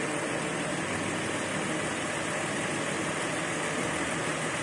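Horned viper hissing: one long, steady hiss that starts suddenly and cuts off abruptly.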